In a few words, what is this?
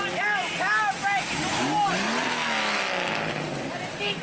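car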